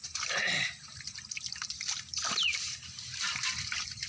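Water dripping and splashing as fish are picked out of a wet fishing net heaped with leaves in shallow water: many short irregular drips and slaps, with a louder splash about half a second in.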